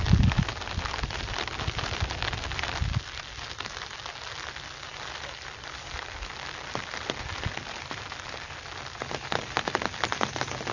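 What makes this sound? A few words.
rain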